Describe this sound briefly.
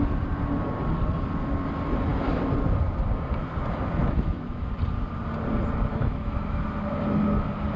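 Open-top bus's diesel engine running steadily under constant wind buffeting on the open upper deck.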